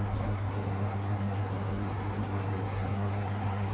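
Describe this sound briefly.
Steady electrical hum and fan noise from a running kitchen appliance, with a few faint crinkles and ticks as a plastic sachet of paste is squeezed.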